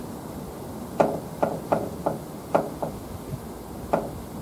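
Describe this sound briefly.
Engine oil dripping from a snowblower's drain tube into an oil drain pan: about eight small, irregular drips as the draining tapers off to the last drops.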